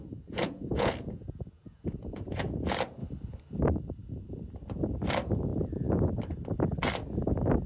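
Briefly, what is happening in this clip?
Cordless impact driver hammering a fastener through a metal solar-mount bracket into the bus's metal roof.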